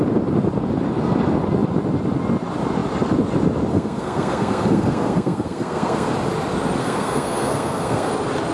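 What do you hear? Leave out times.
Airbus A330-300 airliner's jet engines through final approach, touchdown and rollout on the runway.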